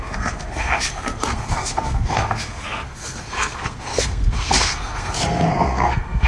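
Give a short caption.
Rottweiler growling as it plays rough, among a steady run of scuffles and knocks.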